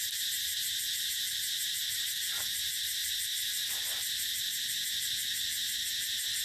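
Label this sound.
insects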